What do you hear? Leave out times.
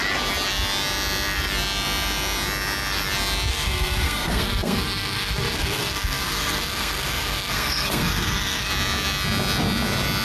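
Electric pet grooming clippers switched on and running with a steady buzz, with a few light knocks over it.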